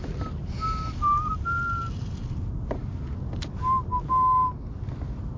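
A person whistling a tune in short held notes that step up and down, pausing briefly in the middle, over a steady low rumble, with a few light clicks.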